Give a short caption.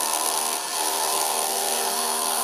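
Scroll saw running at a steady speed, its fine reciprocating blade cutting through a thick wooden board: a steady hum with a hiss.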